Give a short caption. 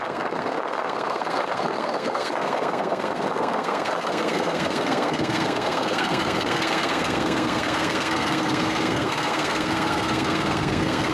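Small river ferry's engine running with a steady low hum.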